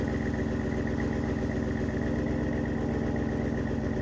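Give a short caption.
Cadillac Escalade ESV V8 starting on a cold start through a Flowmaster Super 44 muffler.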